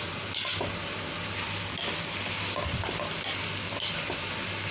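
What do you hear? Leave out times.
Choy sum and tofu sizzling in a non-stick pan as they are stir-fried, with irregular clicks and scrapes of a wooden spatula against the pan.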